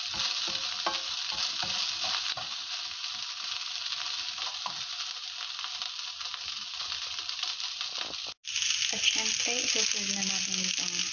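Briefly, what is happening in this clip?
Rice, diced carrot and ham sizzling in a non-stick frying pan while a wooden spatula stirs and scrapes, giving a steady hiss dotted with small taps.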